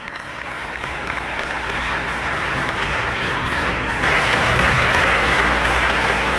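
Audience applauding, fading in at the start and growing louder about four seconds in.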